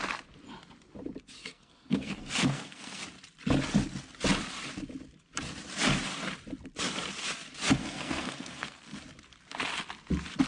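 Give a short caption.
Handling noises as a caught striped bass is put into a plastic cooler.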